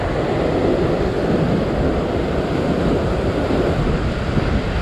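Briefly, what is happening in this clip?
Sea surf breaking and washing over a coastal rock shelf in a continuous loud rush that swells and eases, with wind buffeting the microphone.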